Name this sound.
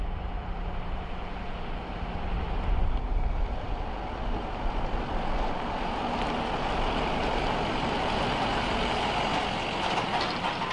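truck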